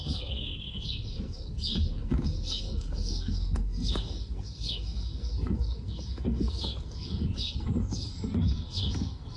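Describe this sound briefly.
Birds chirping.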